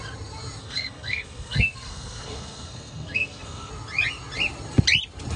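Cockatiels chirping: about ten short, rising calls in quick runs of two or three. Two dull thumps cut in, one about one and a half seconds in and a louder one near the end.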